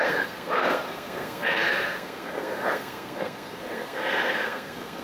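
A woman's breathing under exertion: several short, soft breaths through the nose and mouth, the strongest about half a second in.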